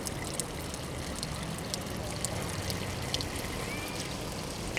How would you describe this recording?
Fontaine Wallace, eau potable, boulevard Richard Lenoir - Paris